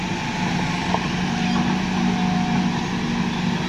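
Hitachi crawler excavator's diesel engine running steadily with an even low hum.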